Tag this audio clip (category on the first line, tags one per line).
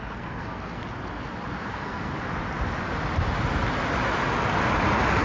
Sound effects > Vehicles
car
vehicle